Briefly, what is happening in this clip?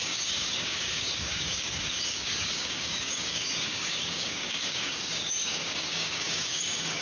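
Many blackbirds calling in the treetops: a continuous mass of overlapping high chirps and chatter.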